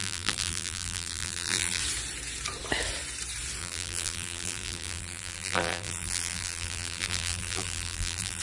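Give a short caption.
Chicken thighs sizzling on the hot grate of a charcoal grill: a steady hiss, broken by a few short, sharp sounds.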